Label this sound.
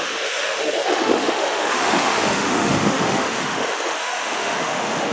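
sea waves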